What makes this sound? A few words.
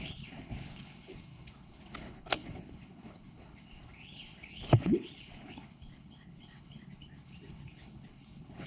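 bird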